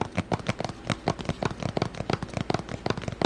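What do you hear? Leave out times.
Close-up ASMR tapping and scratching, a fast, irregular run of small clicks and taps.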